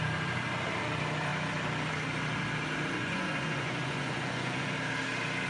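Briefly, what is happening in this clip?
Automatic wood lathe running with a steady motor hum.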